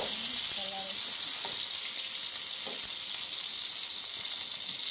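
Slices of eggplant sizzling steadily as they shallow-fry in hot oil in a non-stick pan, with a few light scrapes of a steel spatula as they are turned.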